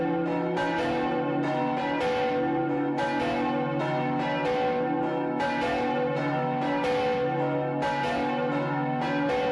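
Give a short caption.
Five church bells swinging and ringing together in full peal, heard close up inside the belfry.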